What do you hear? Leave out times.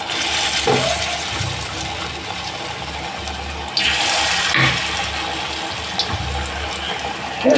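Battered pumpkin slices shallow-frying in a little oil in a metal kadhai: a steady hissing sizzle that swells a few times, with a few light clicks.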